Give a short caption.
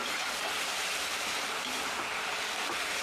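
Plov sizzling in a 12-litre kazan over a wood-fired stove, with a skimmer stirring and scraping through the food.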